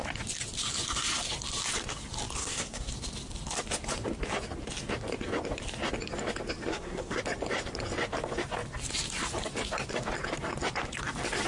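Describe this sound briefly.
Close-miked crunching and chewing of crisp fried food coated in red crumbs.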